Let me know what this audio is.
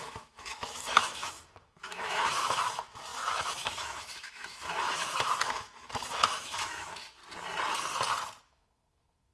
Sound effects > Objects / House appliances
250726 - Vacuum cleaner - Philips PowerPro 7000 series - head on floor (silent vaccuming) (head brush up) 2
Subject : A sound from my pack of my brand spanking new Philips PowerPro 7000 series vacuum cleaner. Date YMD : 2025 July 26 Location : Albi 81000 Tarn Occitanie France. Sennheiser MKE600 with P48, no filter. Weather : Processing : Trimmed and normalised in Audacity.
Vacum, Shotgun-mic, cleaner, MKE-600, 7000, MKE600, vacuum, Single-mic-mono, aspirateur, FR-AV2, Powerpro-7000-series, Tascam, Sennheiser, Shotgun-microphone, Hypercardioid, Powerpro, vacuum-cleaner